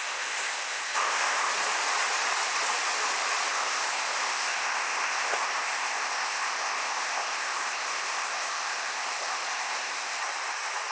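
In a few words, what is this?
waterfall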